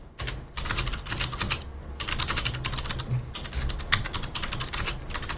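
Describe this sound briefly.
Typing on a computer keyboard: a fast, faint run of keystrokes with a couple of brief pauses.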